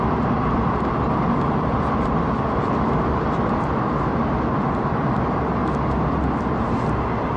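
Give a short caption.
Airport Railroad (AREX) express train running through a tunnel, heard from inside the train: a steady rumble of wheels on rail.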